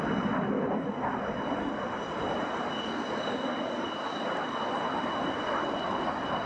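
JF-17 Thunder fighter's single Klimov RD-93 turbofan heard as the jet flies its display: a steady rush of jet noise at an even level, with two faint steady high whining tones over it.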